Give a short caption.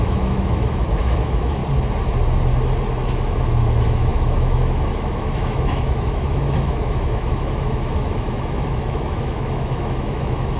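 Inside a moving Citybus double-decker bus: steady engine and road rumble under a loud air-conditioning hiss.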